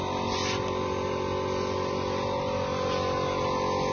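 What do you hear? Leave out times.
Multi-crop threshing machine running steadily, its threshing drum spinning with a constant, even hum made up of several steady tones.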